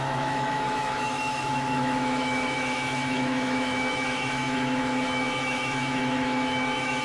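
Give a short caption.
Eerie horror drone: several sustained tones held steady under a loud rushing hiss.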